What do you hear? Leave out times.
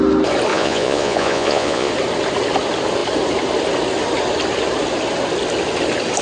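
Hot spring water pouring from a spout into an outdoor bath.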